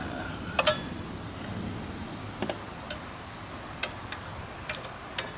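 Scattered light clicks and taps of metal parts being handled on a belt sander/grinder, about one or two a second, over a low rumble of distant thunder that fades away.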